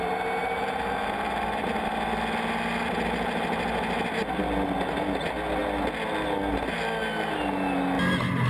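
Race car engine heard from inside the cabin under hard acceleration. Its pitch climbs in a series of rises in the second half as it pulls through the gears.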